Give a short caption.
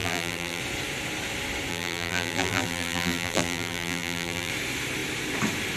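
Kobelco hydraulic excavator running, its bucket scraping sticky soil out of a raised steel dump truck bed.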